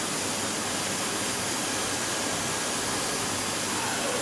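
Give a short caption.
Horizontal milling machine pocket-milling a metal block: a loud pitched machining hum with a couple of short breaks.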